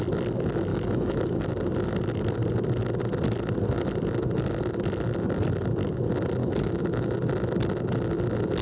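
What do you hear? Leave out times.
Steady wind and road noise on a bicycle-mounted action camera riding along with a group of road cyclists, with scattered faint clicks.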